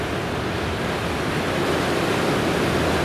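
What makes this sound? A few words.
sea wind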